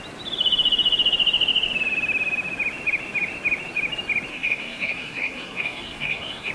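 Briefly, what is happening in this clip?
Birdsong over a steady hiss of running water.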